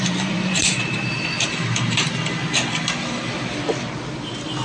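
Tube-like heater lamps being drawn out of the upper roller of a Xerox 5855 heater (fuser) unit and handled: a handful of light clicks and taps, the sharpest about a second in, with a faint high squeak for about a second just after it.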